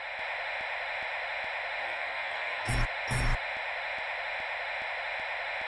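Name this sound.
static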